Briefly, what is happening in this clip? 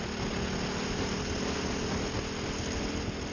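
Racing kart's engine heard on board.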